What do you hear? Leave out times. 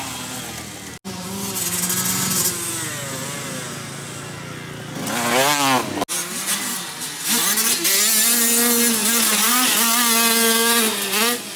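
Kawasaki KX125 two-stroke dirt bike engine revving up and falling off as it is ridden, heard in several short clips cut together.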